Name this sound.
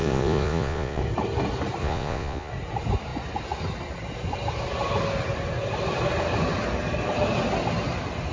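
electric train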